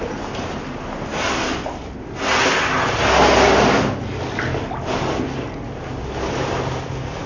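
Deep standing floodwater sloshing and swishing as someone wades through it, in a few surges, the longest and loudest from about two to four seconds in.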